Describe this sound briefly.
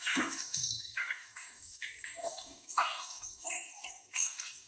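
Batter-coated potato balls (aloo bada) deep-frying in hot oil in a kadhai.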